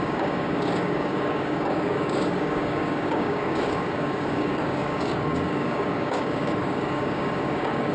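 Blanchard 18-36 rotary surface grinder running with a steady hum, with a short sharp click about every one and a half seconds from the wheel head's ratchet down feed stepping the head down.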